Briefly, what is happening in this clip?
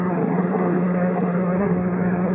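Airbus A320 cabin noise in flight: a steady rush of airflow with the engines' constant low drone and a fainter higher tone over it.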